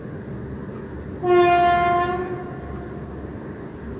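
A single horn blast lasting just over a second, held on one steady pitch with many overtones, that fades out.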